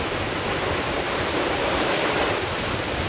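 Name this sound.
ocean waves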